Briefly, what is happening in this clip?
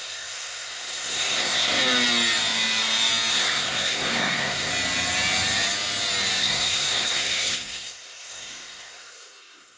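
Electric power tool cutting a faceplate.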